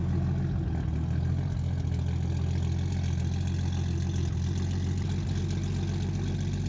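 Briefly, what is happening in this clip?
Mk4 Toyota Supra's straight-six engine idling just after a start.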